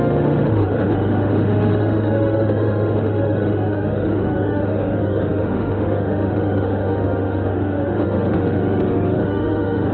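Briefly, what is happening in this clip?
Motorcycle engine running steadily while being ridden on a circuit.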